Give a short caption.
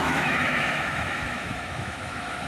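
Cars and diesel trucks passing one after another on a highway, about five pass-bys, each swelling and fading with engine and tyre noise.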